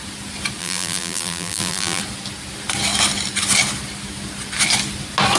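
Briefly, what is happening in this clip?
Light clicks and taps of hands handling a plastic battery pack and a cardboard box tray, with one sharper knock.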